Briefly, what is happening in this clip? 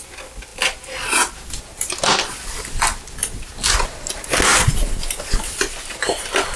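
A cardboard shipping box being opened by hand: irregular scraping, rubbing and rustling of cardboard and packing.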